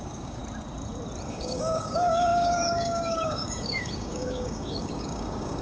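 A rooster crowing once in the distance: a short note, then one long held note lasting about a second and a half, with a shorter call just after. Small birds chirp high over a faint, steady outdoor background.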